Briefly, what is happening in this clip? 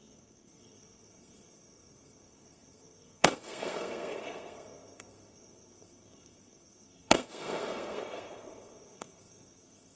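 A Campo Giro 1913-16 semi-automatic pistol firing reduced-load 9mm Largo, about ten sharp shots at irregular intervals, some in quick pairs.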